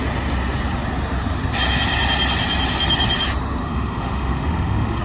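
Diesel engine of a New Flyer XD40 city bus idling at a stop. About two seconds in, its air suspension lets out a hiss of air with a thin whistle, lasting about two seconds.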